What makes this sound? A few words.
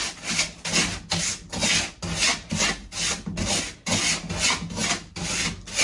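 spatula stirring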